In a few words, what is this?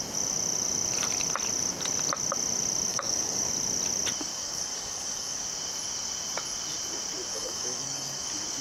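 crickets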